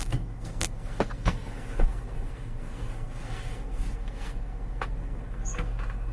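Avanza/Xenia 1300 cc VVT-i engine idling steadily, heard from inside the car's cabin, with a scattered string of clicks and knocks from handling inside the car, the loudest about one and a half seconds in.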